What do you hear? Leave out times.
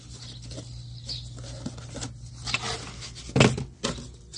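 Cardboard boxes handled during unpacking: irregular knocks, scrapes and rustling of cardboard, with a few louder bursts of rustling and flap noise.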